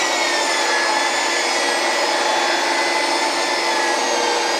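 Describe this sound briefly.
Benchtop table saw running and ripping a board into narrow rails, its motor whine dipping and rising in pitch as the cut loads the blade.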